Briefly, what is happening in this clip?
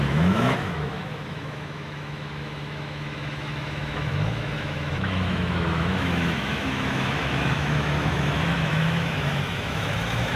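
Engines of off-road trial buggies and modified 4x4s revving under load as they claw up a steep dirt bank.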